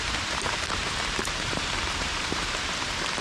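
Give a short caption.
Pouring rain: a steady, even hiss with many sharp ticks of single drops scattered through it.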